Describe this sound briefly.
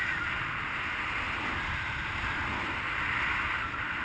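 Steady rushing of air over the camera on a paraglider in flight.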